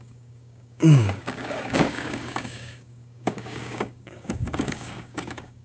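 Handling noise: rustling, then a string of light clicks and knocks, over a faint steady low hum.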